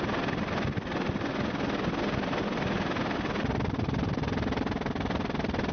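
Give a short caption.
Helicopter in flight heard from on board, a loud, steady noise of rotor and engine.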